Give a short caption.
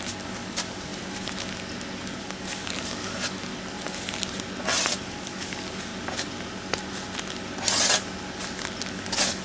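Meringue being piped from a squeezed piping bag onto a parchment-lined baking tray: soft squishing and rustling of the bag now and then, over a steady low hum.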